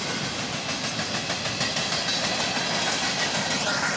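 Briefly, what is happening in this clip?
Empty coal cars of a freight train rolling past: a steady rumble of steel wheels on the rails.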